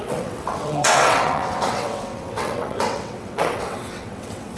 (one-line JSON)
{"title": "Restaurant scolaire, collège de Saint-Estève, Pyrénées-Orientales, France - Restaurant scolaire, nettoyage", "date": "2011-02-17 15:00:00", "description": "Dans la cantine.\nÀ l'heure où finit le nettoyage.\nPreneur de son : Nabil.", "latitude": "42.71", "longitude": "2.84", "altitude": "51", "timezone": "Europe/Paris"}